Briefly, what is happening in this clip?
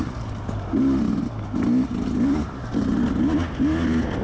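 Enduro dirt bike engine revving up and falling back again and again as the throttle is opened and closed on a rocky trail.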